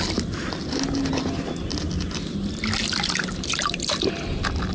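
Water dripping and splashing in short, irregular bursts, thickest around three to four seconds in.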